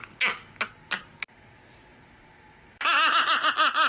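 Laughter: short, falling laughs about three a second for the first second and a half, then after a pause a boy's fast, high-pitched run of laughter near the end.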